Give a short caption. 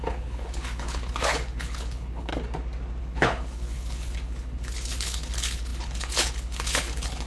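Foil trading-card packs and a cardboard blaster box handled and opened by hand: crinkling wrappers and tearing.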